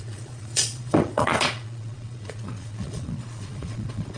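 Blue painter's tape and thin cardboard handled by hand as tape is pressed onto a curved cardboard piece: a few sharp crackles and taps about a second in, then soft rustling.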